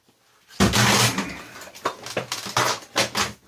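Plastic parts of a Dyson DC41 vacuum cleaner clattering as it is pulled apart by hand: a loud clatter about half a second in, then a run of lighter knocks and clicks.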